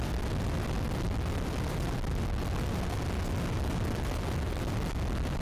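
Loud, distorted wind buffeting on the microphone of a motorcycle at riding speed, with the Yamaha YZF600R's inline-four engine running underneath.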